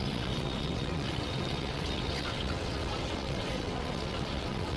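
Battered green chillies and fritters deep-frying in a kadai of hot oil, a steady sizzle, with a steady low rumble underneath.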